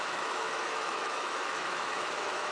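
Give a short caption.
Steady, unchanging mechanical running noise with a faint hum.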